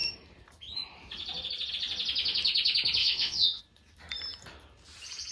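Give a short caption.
A songbird singing: a few high chirps and rising notes.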